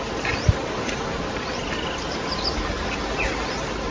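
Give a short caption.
Birds chirping and calling.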